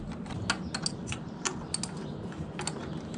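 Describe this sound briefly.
Irregular sharp metallic clicks and clinks of hand tools and exhaust fittings being handled.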